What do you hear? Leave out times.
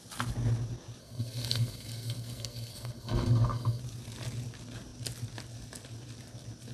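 Dyed gym chalk being crushed and crumbled by hand: a crunchy crackling as chunks and reformed pieces break up between the fingers.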